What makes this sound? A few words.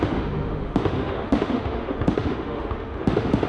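fireworks cake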